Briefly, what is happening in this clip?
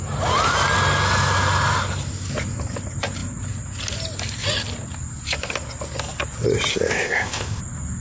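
Electric motor and gear drive of a radio-controlled scale crawler truck whining in several bursts as it drives a trailer across grass.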